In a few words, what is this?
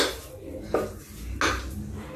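pot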